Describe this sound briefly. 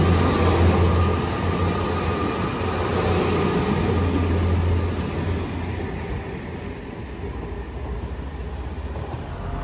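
GWR Intercity Express Train (Class 800-series bi-mode) moving past along the platform, with a steady low engine hum and the rumble of its wheels on the rails. The sound dies down as the last coaches go by.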